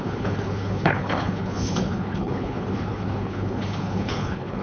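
A few light clinks and knocks of kitchen utensils against a glass mixing bowl, over a low steady hum.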